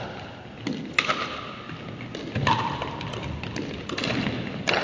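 Pickleball paddles striking a hollow plastic ball during a rally: about five sharp pops at uneven intervals, each ringing briefly and echoing off the gymnasium walls.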